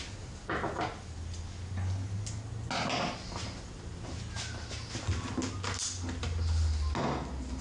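A few sharp knocks and clatters as a cordless drill and a spool of fishing line are handled on a wooden workbench, with the loudest knock near the end, over a faint low hum.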